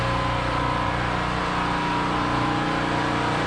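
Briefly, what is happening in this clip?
A small engine aboard a bowfishing boat running at a steady speed, an even drone with a few fixed low tones and no change in pitch.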